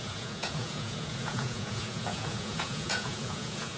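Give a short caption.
Bottle gourd strips sizzling as they stir-fry in a pan.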